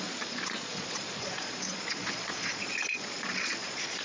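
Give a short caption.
Scattered light clicks and taps of hands handling a small carved bottle opener and its metal nail, over a faint steady hiss with a thin high whine in the background.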